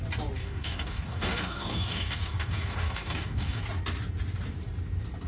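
Coins being fed into a shower-card vending machine, a few light metallic clicks with one ringing clink about one and a half seconds in, over a steady low hum.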